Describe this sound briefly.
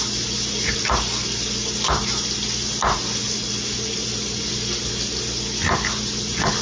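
Kitchen knife cutting a green bell pepper on a wooden cutting board.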